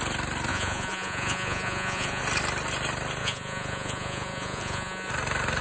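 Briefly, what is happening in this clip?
Small gasoline engine of a garden tiller running steadily.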